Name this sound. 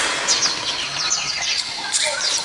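noodle slurping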